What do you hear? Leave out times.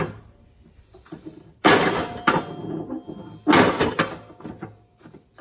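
A steel pry bar clanks against a mower deck spindle pulley and the steel deck as a pulley seized on its splined spindle shaft is levered loose.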